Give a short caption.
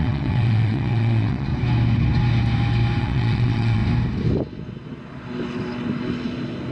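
Claas Jaguar forage harvester and Fendt tractor running under load while chopping grass and blowing it into a silage trailer: a steady, heavy diesel drone.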